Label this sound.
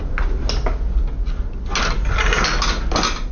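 drill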